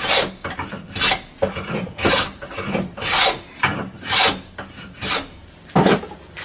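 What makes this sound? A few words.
wood rasp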